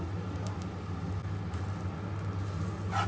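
Besan chilla batter sizzling gently in a nonstick frying pan over a steady low hum, with a metal spatula scraping under the pancake about three seconds in.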